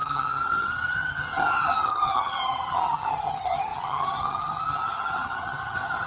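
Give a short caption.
Emergency-vehicle siren on a slow wail.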